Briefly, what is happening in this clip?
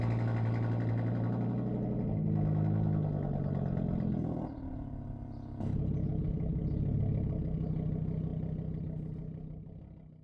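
Audi TT RS 2.5-litre turbocharged five-cylinder engine through an aftermarket EGO-X exhaust, idling steadily.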